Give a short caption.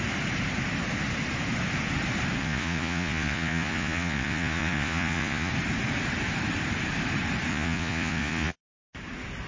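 A swollen river in flood, fast brown water rushing through its channel with a steady, even rush.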